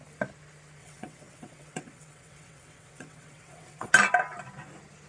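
Light clicks and taps of a plate knocking against a wooden mortar as chopped green chili and ginger are scraped into it, with a louder clatter a little before the end.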